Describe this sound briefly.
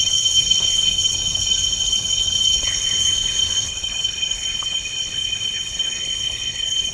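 Chorus of rainforest insects after rain: several overlapping steady high-pitched drones at different pitches.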